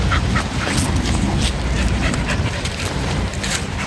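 Dogs play-fighting on grass, with short dog vocalisations scattered through, over a steady low rumble.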